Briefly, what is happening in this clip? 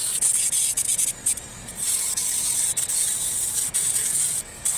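Small DC motor spinning an abrasive disc, grinding and sanding a wooden ruler in repeated spells that start and stop abruptly.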